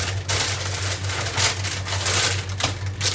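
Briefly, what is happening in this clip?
Irregular clatter of small clicks, taps and rustles as kitchen containers and packets are handled and moved about, over a steady low hum.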